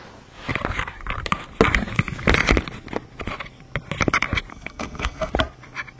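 Handling noise from a camera being moved about by hand: an irregular run of knocks, rubs and scratches against the microphone for about five seconds, then it stops and only quiet room tone with a low hum remains.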